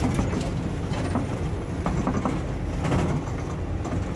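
Open-sided safari truck driving along, its engine and road noise rumbling steadily from inside the cab, with scattered knocks and rattles from the vehicle body.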